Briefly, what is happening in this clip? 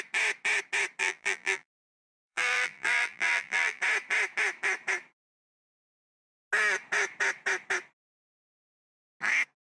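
Philippine duck (papa) quacking.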